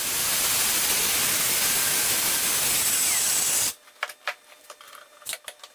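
Porter-Cable circular saw cutting through a sheet of Corian solid surface material: a loud, steady, hissing cut that stops abruptly about four seconds in. A few light clicks and knocks follow near the end.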